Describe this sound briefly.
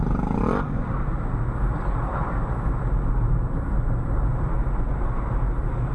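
Steady low rumble of a car's engine and tyres heard from inside the cabin as it drives along a street.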